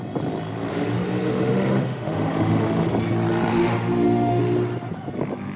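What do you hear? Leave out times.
Electric RC speedboat with a brushless motor (EMP 3656, 1200kv) running at speed, giving a pitched whine as its propeller churns the water.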